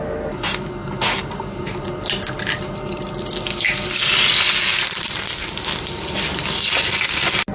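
Eggs frying in hot oil in a frying pan: a second egg is dropped in about four seconds in, followed by loud, steady sizzling that cuts off suddenly after about three and a half seconds. Before this come scattered clicks and taps of kitchen handling.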